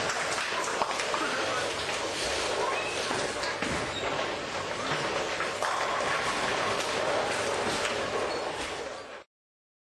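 Ten-pin bowling hall din: balls rolling and pins clattering across the lanes, with many short knocks, under indistinct chatter of the players. It fades and cuts off just before the end.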